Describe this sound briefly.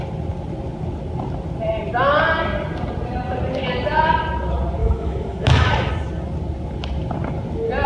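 Mostly a person talking.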